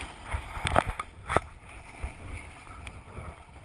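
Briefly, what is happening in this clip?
Rushing scrape of snowboard edges over packed snow while riding fast downhill, with wind rumbling on the action camera's microphone.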